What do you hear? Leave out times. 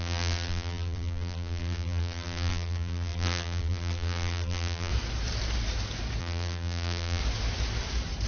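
Thin plastic rain cover rustling and crinkling in irregular swells as it is handled and pulled over an electric bike, over a steady low rumble.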